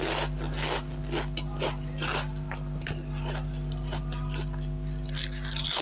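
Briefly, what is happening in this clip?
Close-miked crunching and chewing of crisp, fish-shaped fried snacks.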